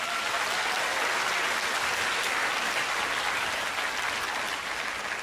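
Audience applause, starting suddenly and holding steady as a dense patter of many hands clapping.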